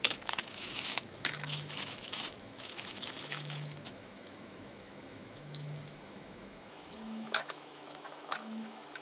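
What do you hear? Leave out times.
Hands unboxing and fitting a smart wall dimmer switch.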